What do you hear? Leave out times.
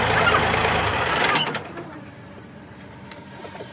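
A motor vehicle engine running steadily.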